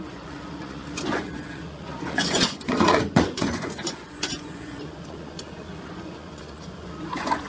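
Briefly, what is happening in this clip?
Hydraulic excavator's diesel engine running steadily under a rigid concrete pulverizer, with a hum that comes and goes. About nine loud crunching bursts spread through it as the jaws crack concrete blocks and broken pieces fall away.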